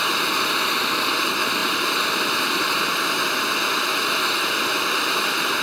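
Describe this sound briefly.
Gas canister camping stove burner hissing steadily at full flame.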